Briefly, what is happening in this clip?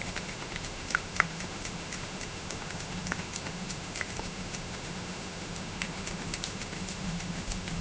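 A cat licking and chewing soft food off a plate: a run of small, irregular wet clicks and smacks.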